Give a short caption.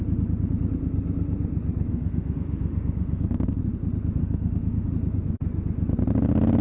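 Triumph Scrambler 1200 XC's 1200 cc parallel-twin engine, close-miked and unsilenced by narration.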